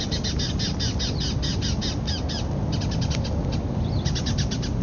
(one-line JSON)
{"title": "Kamay Botany Bay National Park, Kurnell, NSW, Australia - light rain in the afternoon", "date": "2013-06-01 15:00:00", "description": "recorded in kamay botany bay national park on the 1st day of winter. not far from where captain cook landed in 1770, where the gweagal people used to live.\nolympus ls-5.", "latitude": "-34.04", "longitude": "151.21", "altitude": "20", "timezone": "Australia/Sydney"}